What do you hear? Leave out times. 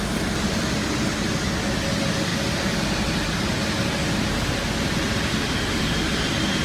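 Steady running noise of a CNC woodworking machining center: a constant low hum with a thin, steady whine above it.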